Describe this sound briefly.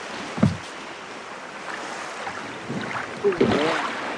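Wind and sea noise around a wooden fishing boat, with a few brief pitched sounds bending up and down over it.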